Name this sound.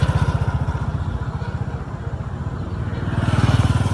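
rooster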